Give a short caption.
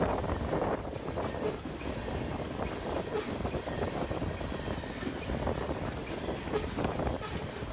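Freight train of coal gondola cars rolling past close by: steady rumble of steel wheels on the rails, with repeated clacks and louder surges as the wheel sets pass.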